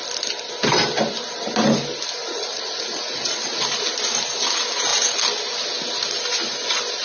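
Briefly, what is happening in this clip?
Rice-flour roti cooking on a hot iron tawa: a steady sizzling hiss with scattered sharp knocks of a utensil against the pan.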